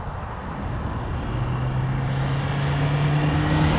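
VW T3 Transporter van with a swapped 1.9 TDI (AFN) turbodiesel engine driving up and passing close by. Its steady engine hum grows louder as it approaches and starts to drop in pitch just as it goes past near the end, with tyre and wind noise.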